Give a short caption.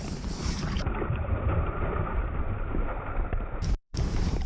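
Low rumble of wind and clothing rubbing on a chest-mounted camera's microphone, with scuffs on a dirt bank as the angler moves to the edge of the water.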